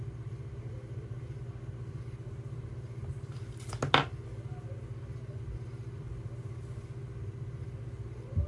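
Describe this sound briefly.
Steady low room hum with a few short handling clicks and knocks.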